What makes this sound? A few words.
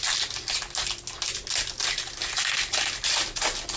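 card pack wrapper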